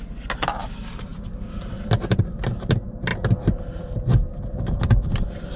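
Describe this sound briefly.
Irregular knocks, clicks, scrapes and light metallic jingles from tools and parts being handled around a car.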